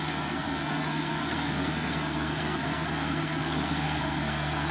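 Rice combine harvester's engine running steadily as it works the field, an even low hum that does not change.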